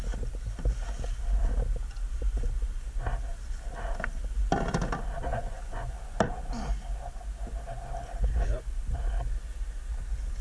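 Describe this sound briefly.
Scattered knocks, clicks and rustles of hands fitting a plastic deck hatch with a fabric storage bag into a hole cut in a plastic kayak deck, over a steady low rumble.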